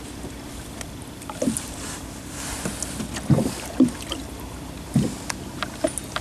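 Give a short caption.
Handline being hauled in over the side of a boat and a hooked fish splashing at the surface: a few short splashes and knocks.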